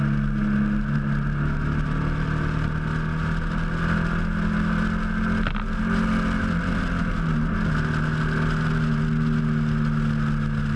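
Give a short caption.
Motorcycle engine running steadily at road speed, heard from the bike itself, with wind noise over the microphone.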